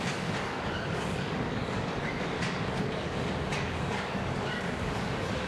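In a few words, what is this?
subway train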